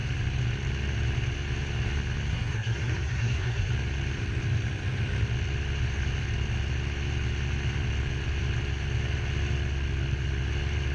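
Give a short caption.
Parajet V3 paramotor's two-stroke engine and propeller running steadily in flight, its pitch shifting slightly now and then. The engine has just been rebuilt and tuned and is running well.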